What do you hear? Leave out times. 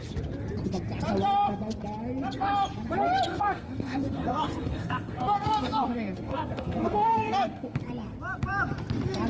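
Players and spectators shouting and calling out on an outdoor basketball court, in short loud calls throughout, with a few sharp knocks from the ball and feet on the court.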